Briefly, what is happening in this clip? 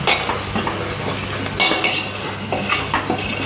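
A spoon stirring in a pressure cooker, with irregular scrapes and clinks against the pot, over a soft sizzle of onions and ground spices being roasted in mustard oil on low heat.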